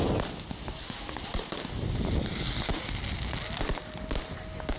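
New Year's fireworks and firecrackers going off all around: many sharp, irregular bangs over a continuous low rumble of distant explosions, with a faint steady tone in the last second or so.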